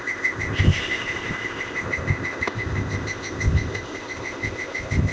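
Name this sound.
parakeet chick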